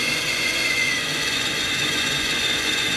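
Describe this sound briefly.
Drivetrain whine of an Axial SCX10 Honcho 1/10-scale RC rock crawler, heard from a camera mounted on the truck: the electric motor and gears whine steadily while driving, the pitch rising and falling several times as the speed changes.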